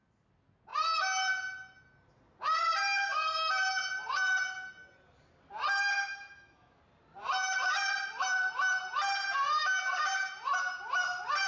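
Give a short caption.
A goose call blown into a microphone in a contest routine.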